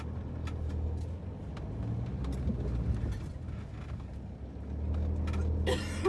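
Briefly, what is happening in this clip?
Camper van's engine and road noise heard from inside the cab while driving, a steady low rumble that swells and eases several times.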